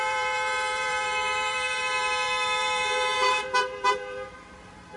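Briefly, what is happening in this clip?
Car and van horns of passing vehicles honking.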